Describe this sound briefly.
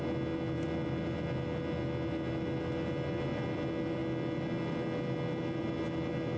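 Inside the cabin of a Boeing 737-800 in flight: the steady drone of its CFM56 turbofan engines and the rush of air over the fuselage.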